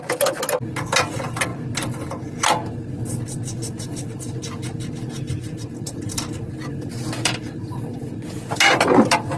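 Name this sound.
hand tools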